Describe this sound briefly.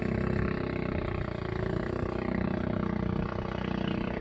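Small outrigger boat's engine running steadily, with wind and water noise.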